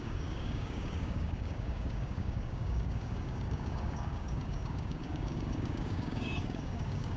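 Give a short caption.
Steady street traffic noise: a continuous low rumble of passing vehicles.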